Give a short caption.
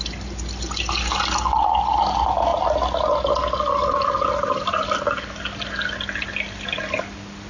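Onion-skin dye poured from a stainless steel pot through a mesh strainer into a small glass jar.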